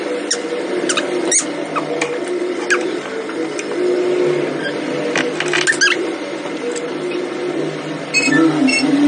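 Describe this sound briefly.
Spoons clinking against plates during a meal: a few scattered light clinks.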